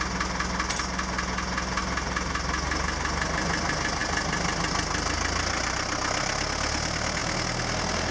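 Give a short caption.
Diesel engine of a Fendt Farmer 105SA tractor running as it drives off and comes back.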